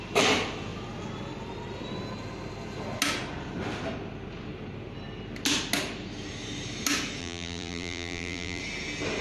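A 300 kg welding positioner's turntable drive runs with a steady motor-and-gear whir as the chuck rotates. A few short sharp clicks come from the switches on its control box being worked.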